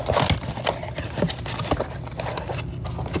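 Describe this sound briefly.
A trading-card hanger box's packaging being torn open.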